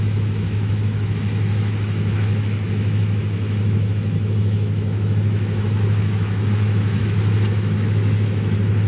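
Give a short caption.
New Holland CR960 combine harvester running steadily while harvesting corn, a continuous low machine hum.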